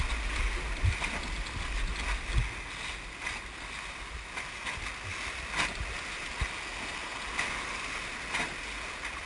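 Whitewater rapids rushing around an inflatable raft, with spray splashing and buffeting against the raft and camera. The buffeting is heaviest in the first three seconds, and a few sharp knocks come later.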